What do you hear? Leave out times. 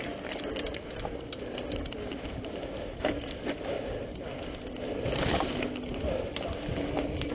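Mountain bike rolling over a bumpy dirt trail.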